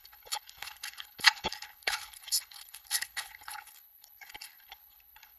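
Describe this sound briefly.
Hard plastic Mini Brands capsule segments and miniature toy products clicking and tapping as they are handled.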